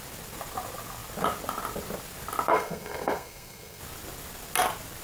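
Small plastic dahi (yogurt) cup being opened by hand: a few sharp plastic clicks and crinkles as its snap-on lid is pried off, the loudest near the middle.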